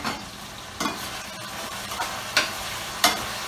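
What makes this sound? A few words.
frying pan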